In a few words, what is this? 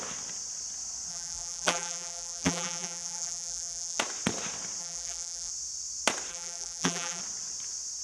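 fireworks cake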